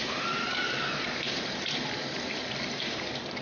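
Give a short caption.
Water running from a bathroom sink tap over a hand being rinsed.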